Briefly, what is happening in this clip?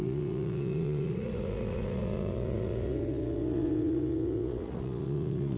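Pit bike's small single-cylinder four-stroke engine being ridden hard around a track.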